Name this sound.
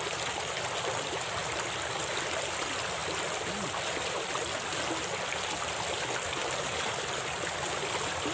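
stream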